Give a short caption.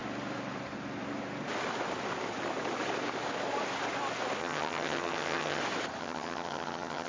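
Mud motor on a duck boat running under way through shallow water: a steady engine drone mixed with water and hull noise.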